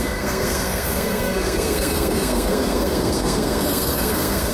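Union Pacific freight train of boxcars rolling past at a grade crossing: a steady rumble and clatter of wheels on rail, with some wheel squeal in the middle.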